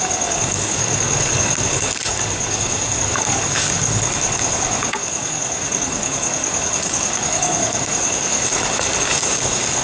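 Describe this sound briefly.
Steady high-pitched insect trill.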